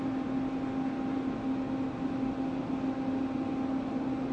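JR West 287 series electric train standing at the platform, its on-board air conditioning and auxiliary equipment humming steadily with a low steady tone.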